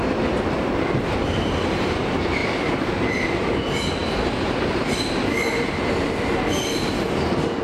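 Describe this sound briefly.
Kawasaki R143 subway car running, heard from inside the car: a steady rumble of wheels on the track.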